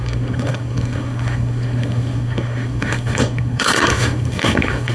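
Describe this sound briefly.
Stiff fabric of a handbag in progress rustling and crinkling as it is handled.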